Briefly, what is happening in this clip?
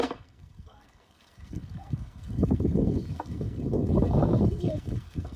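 Hammer blows on a scrap board laid over an ash-slab bench top, knocking the slab down onto its log legs' tenons because it is still moving.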